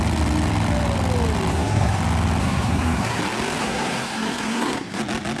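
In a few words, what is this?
monster truck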